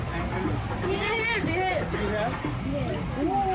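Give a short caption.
Children's voices talking and calling, not clearly worded, over a low steady background hum.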